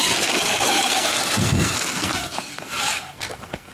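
Radio-controlled car running hard across dirt and grass, its motor and tyres loud for the first couple of seconds and then fading as it pulls away.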